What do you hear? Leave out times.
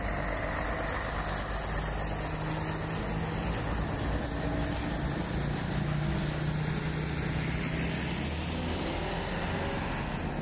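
Heavy loaded sugarcane trucks passing close by one after another, their diesel engines running loudly under load on a steep climb.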